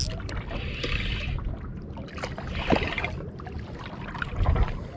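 Spinning reel being cranked to reel in a hooked walleye, a soft clicking run of gear ticks, over water lapping and splashing against a small boat's hull.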